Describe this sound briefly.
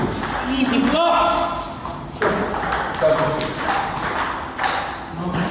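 Table tennis rallies: the ball clicks sharply off the bats and the table in quick irregular runs, pausing between points.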